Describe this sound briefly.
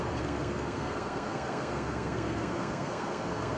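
Airbus A340-300 flight deck noise during takeoff rotation: a steady rush of airflow and engine noise at takeoff thrust.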